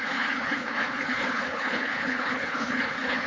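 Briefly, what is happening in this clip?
A flock of thousands of white domestic ducks quacking all at once, a dense, steady din in which no single call stands out.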